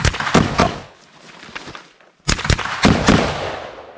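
Rifle shots fired in two quick strings of about four each, the second string starting about two and a half seconds in, with echo trailing off after each string.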